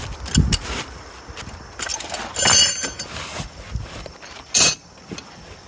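Metal tent pegs clinking and rattling as they are handled and packed into a canvas peg case. There are two louder metallic clanks, one near the middle that rings briefly and one about five seconds in.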